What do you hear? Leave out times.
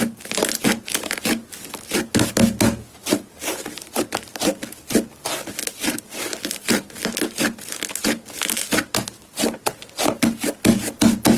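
Hands squeezing and kneading a thick, fluffy slime, giving dense, crackling pops and clicks as air pockets are pressed out.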